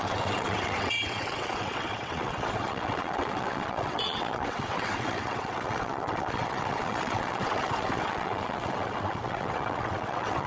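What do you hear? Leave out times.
Steady road and wind noise from a moving vehicle travelling along the street.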